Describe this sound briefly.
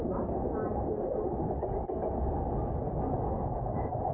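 Onboard running sound of a JR East E233-7000 series electric commuter train in a motor car with Mitsubishi IGBT-VVVF traction equipment: a steady, loud rumble of wheels on rail.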